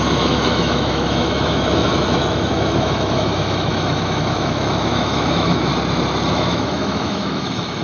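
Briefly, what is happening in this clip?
John Deere 5405 tractor's diesel engine running under load while its rotavator churns through a flooded paddy field, a steady mix of engine note and splashing, chopping mud.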